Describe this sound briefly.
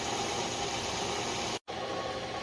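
Metal lathe running and turning a steel bar, the cutting tool taking a cut: a steady machine hum with a hissing cutting noise.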